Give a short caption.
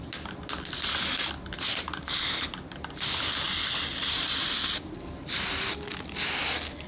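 Aerosol spray-paint can spraying onto a tray of water in about six hissing bursts.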